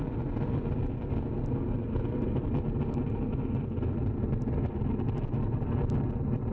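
Ariane 5 rocket in powered climb, its two solid rocket boosters and Vulcain main engine making a loud, steady, deep rumble.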